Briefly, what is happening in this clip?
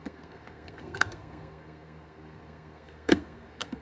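Clicks, knocks and clunks of a plastic electric kettle being handled and moved on a countertop.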